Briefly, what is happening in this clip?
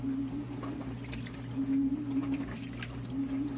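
Top-load washing machine agitating a full load.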